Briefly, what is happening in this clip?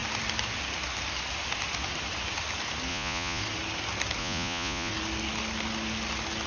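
A long string of model covered hopper cars rolling past on sectional track, their wheels making a steady, rapid clicking rattle.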